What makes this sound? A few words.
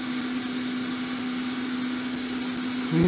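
hot air station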